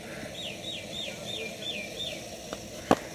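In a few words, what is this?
cricket bat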